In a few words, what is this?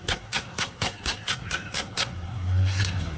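hammer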